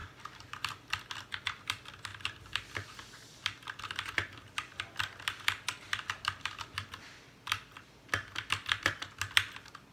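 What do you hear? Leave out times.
Fast typing on a Royal Kludge RK61 60% mechanical keyboard: rapid key clacks in quick bursts with brief pauses.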